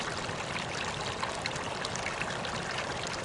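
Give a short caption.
Water in a home aquarium trickling and splashing steadily, a continuous fine crackle of moving water with no change in rhythm.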